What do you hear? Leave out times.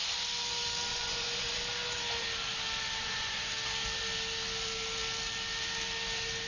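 N-scale model train running on its track under computer motor control.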